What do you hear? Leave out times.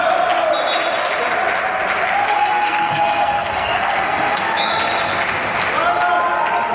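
A handball bouncing on a sports-hall floor amid players' shouts, all echoing in a large hall.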